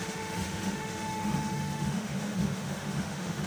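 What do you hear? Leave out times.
Electric multiple unit running past on the rails: a steady rumble of wheels with an electric hum over it, over the hiss of rain.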